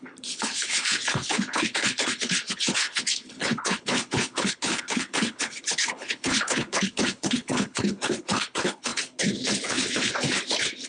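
Mustard-coated pork chops being shaken in seasoned flour inside a lidded plastic bowl: a quick, rhythmic rattle and thud of the meat and flour against the bowl and lid.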